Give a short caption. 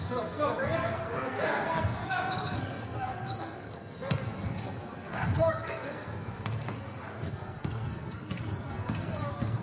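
Basketball game on a hardwood gym floor.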